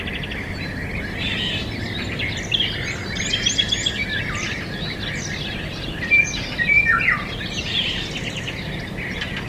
Loupian, France - 34140 Orioles
In this bauxite mine, today a big hole and a lake, orioles birds are confabulating.